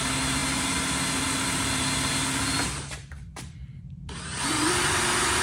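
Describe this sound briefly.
A power drill boring a hole through the kayak's plastic hull in two runs.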